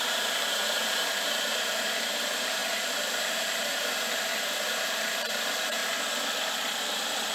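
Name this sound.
milling machine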